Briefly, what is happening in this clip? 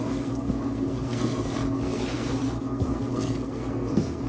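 Gloved hands mixing a wet meatloaf mixture of ground meat, breadcrumbs and barbecue sauce in a bowl, over a steady low hum.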